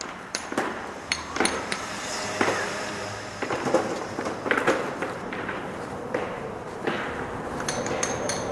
Pavia, Via G da Ferrara, Italy - men at work on the pebbles street pavement
Street pavement downtown in Pavia are made of river pebbles. Three workers here are building the pavement: one selects the best rounded stones fron a pile, puts them on a barrow and unloads on the ground, the other two gently dab the pebbles on the soil with small hammers and level them to the ground. The gentle sound created by this rhyhtmic work gives an idea of the patience required